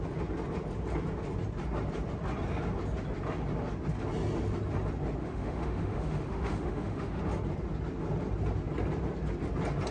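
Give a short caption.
Lima-built Shay geared steam locomotive working close up while moving slowly, a steady rumble with irregular sharp clicks and clanks of the wheels over the rail joints.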